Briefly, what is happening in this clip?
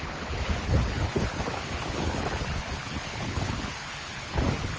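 Heavy rain pouring steadily in a thunderstorm, a dense even hiss.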